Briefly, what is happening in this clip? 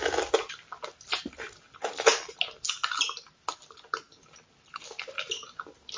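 Close-miked eating sounds: wet, sticky smacking and chewing of pounded yam in slimy okra soup eaten by hand, with bites into goat meat. Irregular short clicks and smacks.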